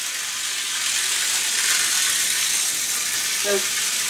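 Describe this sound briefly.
Hornby Dublo three-rail model train running round metal track, a steady hissing rattle of its electric motor and wheels.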